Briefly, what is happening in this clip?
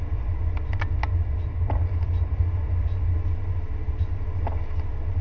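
Steady low rumble of a car driving on a wet road, heard from inside the cabin.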